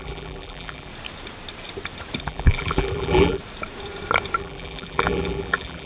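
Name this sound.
underwater gurgling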